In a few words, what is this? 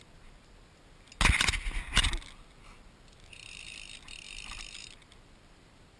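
fishing reel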